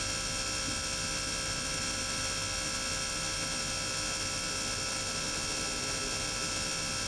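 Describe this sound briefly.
Small DC-motor gear pump running with a steady, many-toned mechanical whine.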